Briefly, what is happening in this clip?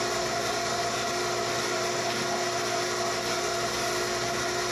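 7 CFM HVAC vacuum pump running steadily, pulling a deep vacuum on a sealed jar of water, a steady mechanical hum with a higher whine.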